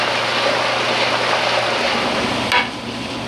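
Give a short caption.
Sea lettuce processing machine running steadily.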